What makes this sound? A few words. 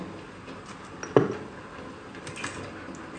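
pot lid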